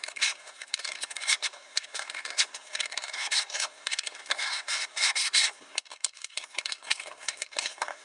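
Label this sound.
drill press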